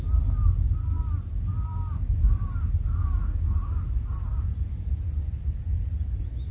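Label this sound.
bird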